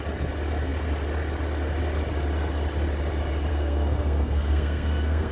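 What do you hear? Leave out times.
Motorcycle engine running steadily while riding over sand, under a strong, steady low rumble.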